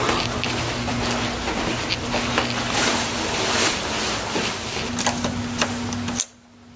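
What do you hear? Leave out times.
Handling noise from people carrying jackets and bags: rustling and small clicks, with footsteps, over a steady low hum.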